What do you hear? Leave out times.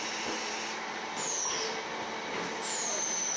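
Terrazzo floor tile making machine running, a loud, steady mechanical noise with a faint hum.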